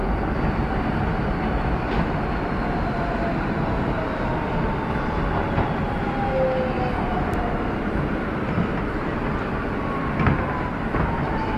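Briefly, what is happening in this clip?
An R160 subway car, heard from inside, rolling into a station and slowing.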